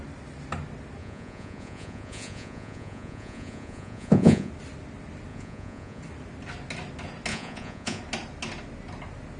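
Light knocks and clicks of floor-lamp parts being handled and fitted together by hand during assembly, with one louder knock about halfway through and a quick run of clicks near the end.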